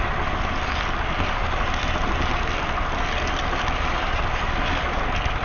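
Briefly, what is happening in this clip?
Steady running noise of a model train heard from a camera riding on it: wheels rolling on the rails and the locomotive's motor, an even continuous rumble.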